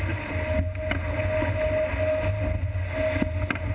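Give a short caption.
Wind buffeting a deck-mounted camera on a sailboat driving hard through rough water, with a heavy low rumble, water rushing past the hull and spray slapping the camera. A thin whistle comes and goes.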